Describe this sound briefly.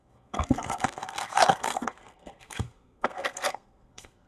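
Rustling and crinkling as card packs are pulled from a cardboard trading-card box and stacked, with light taps and clicks as the packs are set down.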